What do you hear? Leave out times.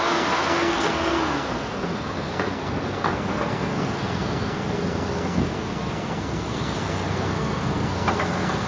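Case 450CT compact track loader's diesel engine running.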